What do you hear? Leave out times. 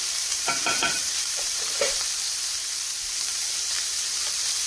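Rib steak searing in a hot cast iron skillet under a splatter screen: a steady fat sizzle.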